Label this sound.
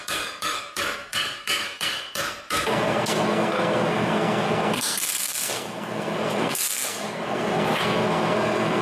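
hammer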